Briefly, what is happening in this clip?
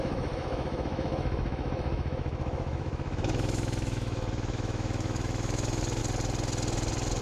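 Motorcycle engine running steadily while riding slowly along a road.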